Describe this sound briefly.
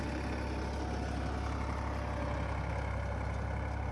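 Farm tractor's diesel engine running steadily under load while pulling a ridging implement through the soil.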